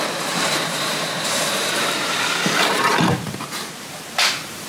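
A picture card sliding out of a wooden kamishibai stage: a soft scraping rustle as the card is drawn along the frame, then a sharp knock near the end of the slide and a lighter knock about a second later.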